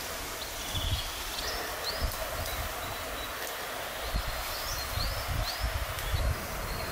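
Small birds singing faintly, short upswept whistled notes repeating about once a second, over a low rumble.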